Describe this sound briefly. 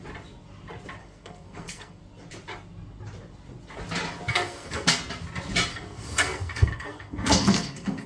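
Irregular clicks, knocks and scrapes of metal parts being handled as a fan is fitted back into a gas boiler's casing.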